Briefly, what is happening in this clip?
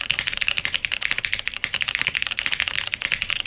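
Fast, steady typing on a mechanical keyboard fitted with lubed Cherry MX Brown switches on an aluminium plate, lubed Staebies stabilizers and Monokei Series 1 keycaps: a dense run of key clacks with a few brief pauses.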